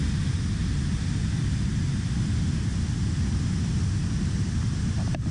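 Waterfall pouring into a rock pool: a loud, steady, deep rushing roar with a hiss of spray above it. Near the end there are a couple of faint clicks.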